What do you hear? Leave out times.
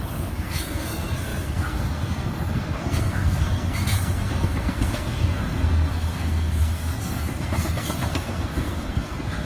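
A CN double-stack intermodal freight train rolling past close by: a steady low rumble of the well cars' wheels on the rails.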